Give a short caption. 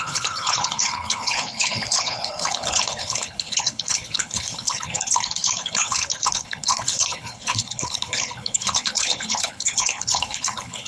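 Small dog lapping water from a bowl: a long, steady run of faint, quick wet laps.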